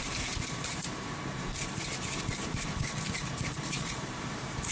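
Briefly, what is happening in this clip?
Hands rubbing close to the microphones. First, faint finger rubs and small clicks.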